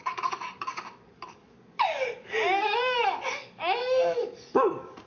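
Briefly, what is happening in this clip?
A toddler laughing in a string of short bursts.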